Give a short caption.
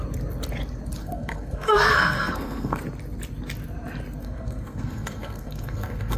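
A cat eating wet cat food chunks from a ceramic bowl: wet chewing with many small clicks and ticks.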